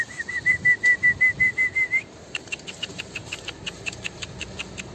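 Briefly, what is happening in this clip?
A bird calling.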